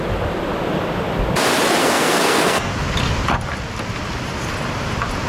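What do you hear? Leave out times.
Rushing whitewater from a river running high over falls and rapids, a steady loud wash of water noise.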